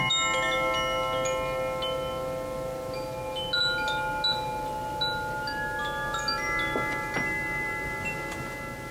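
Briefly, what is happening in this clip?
A set of Zaphir chimes, each tuned to an eight-note scale, struck by their inner clappers as they swing.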